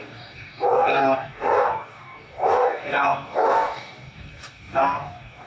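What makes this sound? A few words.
dog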